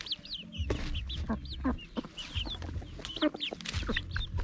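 Young chickens peeping and chirping in many short, high calls, with sharp taps and leaf rustle from beaks pecking at the ground close by.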